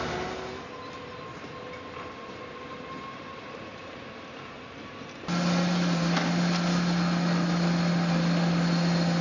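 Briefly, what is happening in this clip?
A Ponsse forest machine running under load.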